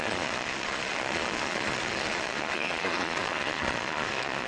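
Blasted rock pouring from a Volvo L260H wheel loader's side dump bucket into a steel tipper trailer: a long rush of falling rock on steel that eases and then swells again about three seconds in.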